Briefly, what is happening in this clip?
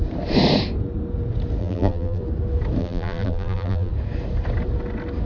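Electric motor of a KTM Freeride E-XC enduro bike whining while riding.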